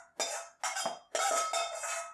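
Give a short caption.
A long metal spoon scraping and knocking against a metal wok as biryani rice is scooped out onto a plate.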